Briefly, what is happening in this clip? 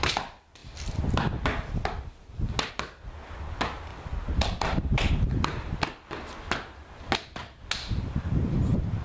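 Sharp hand slaps and claps of a Kenpo karate form, coming in quick runs and single cracks, with low thuds of stepping and stamping in between.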